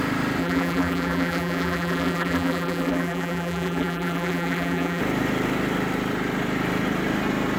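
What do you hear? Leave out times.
John Deere LT155 lawn tractor's 15 hp Kohler Command single-cylinder OHV engine running steadily at full throttle as the tractor drives along.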